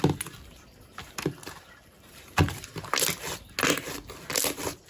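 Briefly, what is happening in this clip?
Thick cream-coloured slime being kneaded, pressed and stretched by hand, making sticky crackles and pops.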